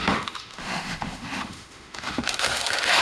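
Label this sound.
measuring cup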